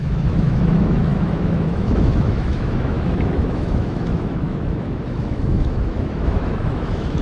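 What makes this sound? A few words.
wind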